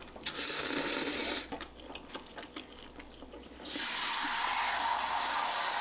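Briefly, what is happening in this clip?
Slurping of cold bibim noodles (Paldo Bibimmyeon) pulled up with chopsticks.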